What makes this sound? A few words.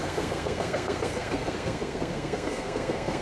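train horn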